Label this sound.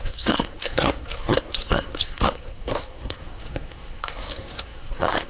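ice chewing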